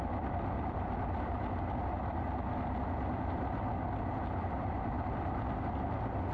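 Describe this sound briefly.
410 sprint car engines running on a dirt track.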